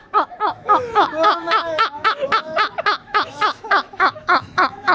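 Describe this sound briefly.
Human laughter.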